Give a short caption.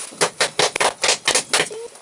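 Sharp clicks or taps.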